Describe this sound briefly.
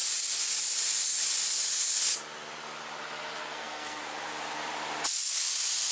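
Handheld air spray gun spraying 2K high-build primer in three trigger pulls, a loud rush of air and atomised primer that starts and stops sharply each time. A quieter steady hum fills the gaps between pulls.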